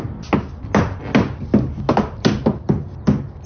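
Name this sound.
bumper lip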